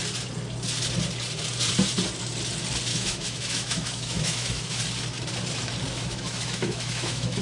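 Aluminum foil crinkling and crackling as it is folded and crimped shut around a whole trout, over a steady low hum.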